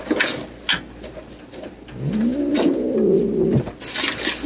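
Cat giving a low, drawn-out growling moan that rises and then falls in pitch for about a second and a half, then a short hiss near the end: an angry cat's warning.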